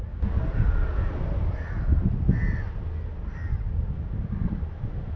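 Crows cawing, about five short calls spread over a few seconds, over a steady low rumble.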